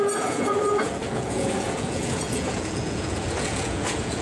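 PCC streetcar rolling past close by on a curve. In the first second a pitched note sounds in several short pieces, then there is a steady rumble of wheels on rail and running gear.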